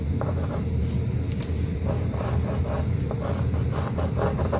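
White chalk scratching across a canvas panel in short, irregular sketching strokes, more of them in the second half, over steady low background noise.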